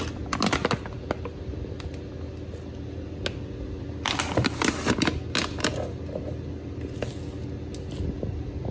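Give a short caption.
Plastic and glass spice containers clicking and clattering as they are picked up and set down on a stone countertop.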